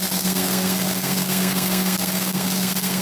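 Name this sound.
frying pan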